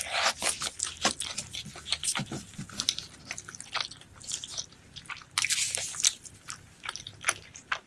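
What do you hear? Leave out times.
Close-miked eating sounds: wet chewing and lip-smacking of braised pork leg and rice, with many irregular sharp clicks and sticky mouth pops.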